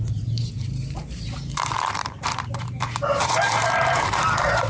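A rooster crows: a short call about two seconds in, then one long crow of about a second and a half, with a few faint clicks in between.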